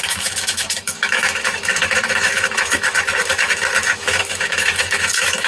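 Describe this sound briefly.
Hand screwdriver tightening screws into a metal fitting.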